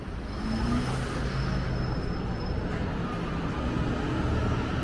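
City street traffic: a motor vehicle runs past. A thin, high, steady whine is heard from about half a second in to about three seconds in.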